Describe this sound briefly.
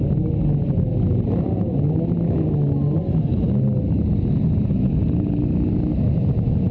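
Engines of a large pack of sport motorcycles running at low speed, with many overlapping revs rising and falling as riders blip their throttles.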